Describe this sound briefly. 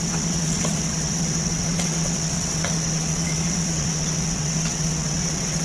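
Insects droning steadily at a high pitch over a low steady hum.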